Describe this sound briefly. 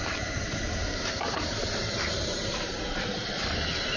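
Knife slicing red onions, with scattered sharp clicks of the blade.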